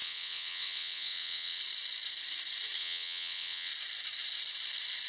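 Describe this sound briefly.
Small DC motor driving a 3D-printed plastic gear train, running at speed with a steady high-pitched whir.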